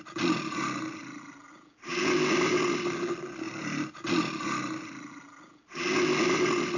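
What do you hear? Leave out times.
Brown bear roar played on a loop.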